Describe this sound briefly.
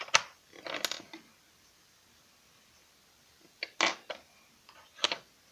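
A few small clicks and short scrapes of tools and parts being handled on a workbench.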